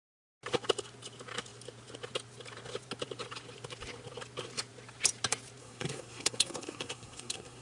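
Small screwdriver working the screw terminals of plastic relay sockets: irregular light clicks and scrapes of metal on metal as the screws are turned down on ferrule-crimped wires, with wires being handled.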